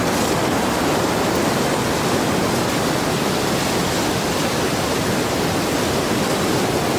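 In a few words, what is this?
wind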